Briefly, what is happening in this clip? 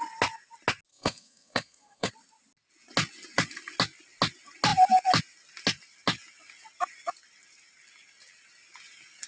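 A bamboo stalk being chopped.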